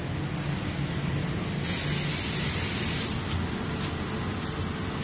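Steady low machinery hum, with a loud hiss starting about one and a half seconds in and lasting about a second and a half.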